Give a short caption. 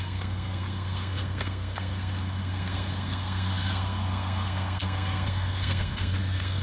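Lip-smacking and mouth clicks from eating with the fingers and licking them, over a steady low hum like a motor running.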